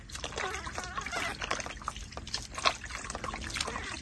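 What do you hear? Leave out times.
Water splashing, trickling and dripping in a plastic basin as a baby monkey is bathed by hand.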